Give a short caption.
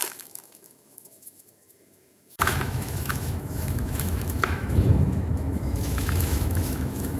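Dry sand-cement chunks crushed and crumbled between fingers into a basin, a dense crunching and crackling with powder pouring down.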